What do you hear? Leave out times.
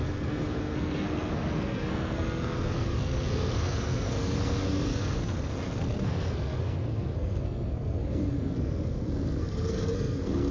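GasGas EC300 two-stroke dirt-bike engine under way, its revs climbing and dropping repeatedly with throttle and gear changes.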